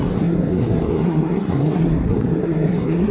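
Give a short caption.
Steady wind and small waves washing against shoreline rocks, under a steady low drone that runs throughout.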